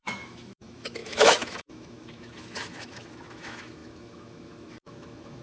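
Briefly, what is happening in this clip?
Iced-drink making at a café counter: plastic cups handled and set down.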